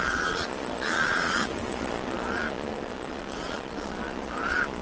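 Pied crows calling: a run of about six harsh caws, two longer ones in the first two seconds and shorter ones after.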